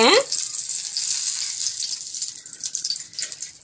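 A steady high hiss, with a voice finishing a word at the very start.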